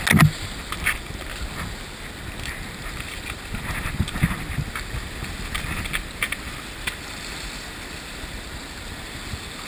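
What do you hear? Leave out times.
Steady rush of a river flowing over rocks, heard as an even hiss.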